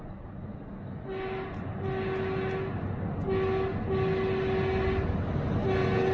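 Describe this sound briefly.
A series of loud air-horn blasts, long and short, growing louder over a rising rumble as the source approaches.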